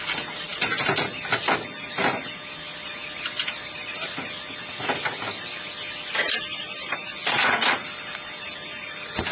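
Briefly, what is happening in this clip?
Irregular clicks, knocks and rattles of the tray-top camper's compartment doors and latches being worked, played at double speed.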